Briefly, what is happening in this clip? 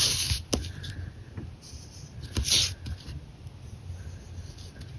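Graphite pencil shading on a paper tile.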